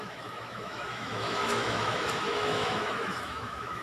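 A passing road vehicle: a rushing noise that swells about a second in and fades again near the end.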